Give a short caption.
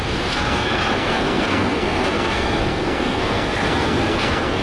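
Freight train rolling past at close range: a loud, steady rumble of steel wheels on rail, with irregular clacks as wheelsets cross rail joints.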